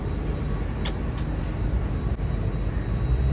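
Steady low rumble of outdoor background noise, with a few faint ticks about a second in.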